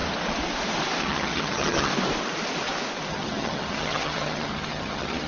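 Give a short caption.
Sea surf washing and breaking over a rocky shoreline: a steady rushing that swells and ebbs.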